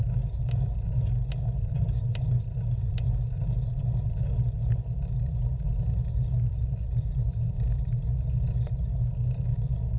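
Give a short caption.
Steady low wind rumble on the microphone of a camera on a moving road bicycle, mixed with tyre and road noise.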